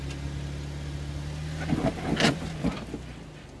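Jeep Wrangler Rubicon engine running low and steady as it crawls over rock, with a short cluster of knocks and scrapes about two seconds in as the Jeep works against the rock ledge.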